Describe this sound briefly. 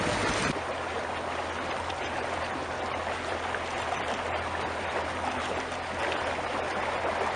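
Steady rushing, trickling water.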